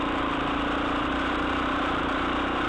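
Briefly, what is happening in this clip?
Enduro motorcycle's single-cylinder four-stroke engine running loud and close to the microphone at fairly steady revs while riding over loose stones and dirt track.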